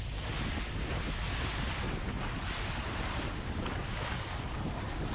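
Strong wind buffeting the microphone on a small boat, a dense steady rumble with water and wave noise mixed in.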